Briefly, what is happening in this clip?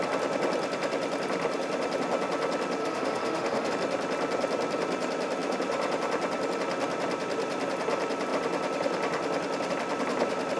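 Brother Luminaire embroidery machine stitching out a quilting pattern: a steady, rapid needle clatter with a thin steady whine under it.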